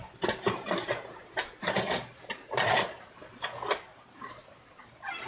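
Plastic camping lantern being handled: a string of irregular clicks, knocks and rustles as it is moved about.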